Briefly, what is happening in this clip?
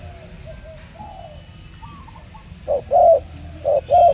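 Spotted doves cooing in repeated phrases of short, low coos.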